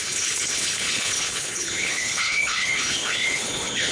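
Tropical forest ambience: a steady high insect hiss, joined from about two seconds in by repeated short rising chirps.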